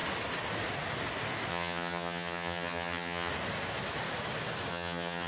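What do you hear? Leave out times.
Muddy flash-flood water rushing and churning down a river channel, one steady, unbroken rush of water noise.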